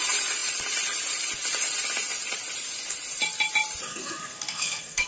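Chopped onions sizzling loudly as they hit hot oil in a pressure cooker and are stirred, a steady frying hiss. A few clicks and scrapes of the metal spoon against the pot come in over the second half.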